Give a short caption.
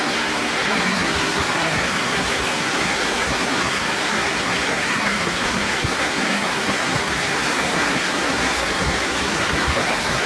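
Shallow rocky mountain creek running over stones: a steady rush of water that swells slightly.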